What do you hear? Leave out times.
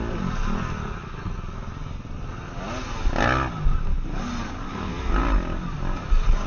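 Enduro dirt-bike engines revving in uneven bursts as several bikes pick their way over a rock section.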